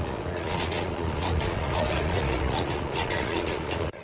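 Hilsa fish being worked against a bonti blade: a quick run of rasping, scraping strokes of scales and flesh on the metal edge, which stops abruptly about four seconds in.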